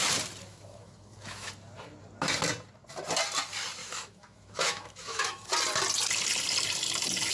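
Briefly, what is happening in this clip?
Tap water running and splashing.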